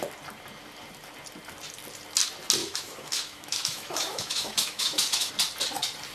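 A dog lapping puppy milk from a shallow dish: quick, irregular wet licking clicks that start about two seconds in and run on several per second, with a couple of faint whimpers.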